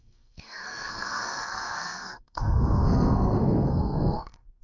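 A woman breathing slowly and close into a microphone: a long breath drawn in, then a longer, louder breath blown out onto the mic, heavy and rushing. A few small clicks near the end.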